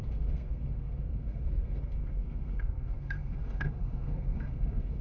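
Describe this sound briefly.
Car interior noise while driving on a dirt road: a steady low rumble of engine and tyres, with scattered small knocks and rattles from the bumpy surface.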